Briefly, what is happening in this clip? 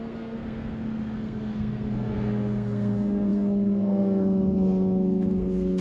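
A car approaching on the road.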